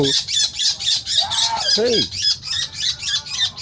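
A fish-eating bird caught in a pond's protective net squawking in distress: rapid, even, high-pitched calls, about five or six a second.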